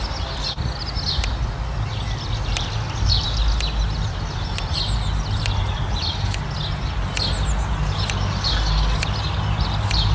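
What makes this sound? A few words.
scissors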